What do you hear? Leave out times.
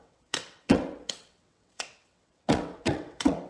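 Two people's hands slapping a wooden tabletop and clapping in a practised rhythmic pattern, about ten sharp strikes in uneven groups, some with a short hollow thud from the table.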